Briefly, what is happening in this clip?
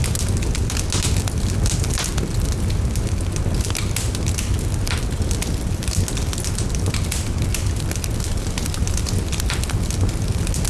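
Wood fire crackling steadily, with frequent sharp pops and snaps at irregular intervals over a low rumble of burning.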